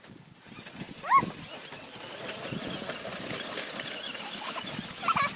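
Small electric radio-controlled monster truck driving over dry leaves and dirt: a rustling noise that swells about one and a half seconds in. A short high-pitched cry comes just before it, about a second in.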